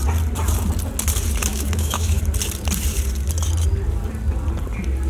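Crackling from a bed of charcoal embers and ash: many sharp clicks and a rustling hiss that thin out about three and a half seconds in, over a steady low rumble.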